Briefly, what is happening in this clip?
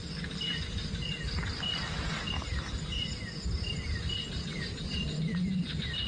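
Night insects calling together.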